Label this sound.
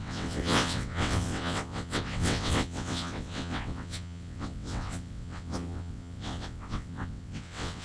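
rustling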